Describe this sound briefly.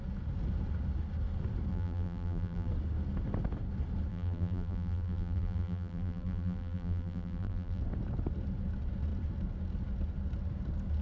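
Wind rumbling over the microphone of a bicycle-mounted GoPro while riding, mixed with tyres rolling on asphalt: a loud, steady low noise with a few light knocks.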